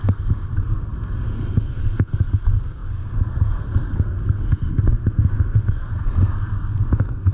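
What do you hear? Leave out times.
Wind rumbling over a GoPro 8 Black's microphone while the rider slides downhill, with the hiss and scrape of edges on snow and many small irregular knocks from chattering over the snow surface.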